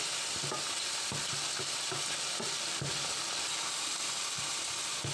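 Chicken, vegetables and egg sizzling steadily in a hot frying pan while a spatula stirs and scrapes, with irregular clicks and knocks of the spatula against the pan. The sharpest knock comes about two and a half seconds in.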